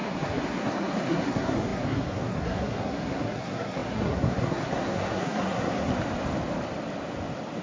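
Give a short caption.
Sea surf washing in over a rocky shore, a steady rush of breaking water.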